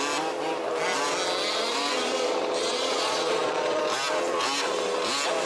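Several 1/5th scale RC off-road trucks' small two-stroke petrol engines revving up and down together as they race around the dirt track, the pitch rising and falling with the throttle.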